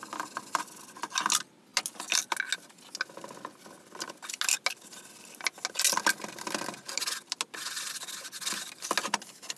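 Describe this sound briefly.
Cloth rubbing wax polish into the wooden box in irregular bouts of scrubbing.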